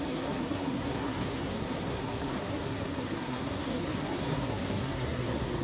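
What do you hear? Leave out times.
A 1993 Jeep Grand Cherokee's 4.0-litre inline-six idling steadily, run after a fuel rail connector repair.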